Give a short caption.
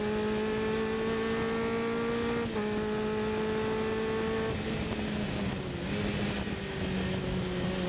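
Sports 2000 race car engine heard on board at high revs, its pitch stepping down at each upshift.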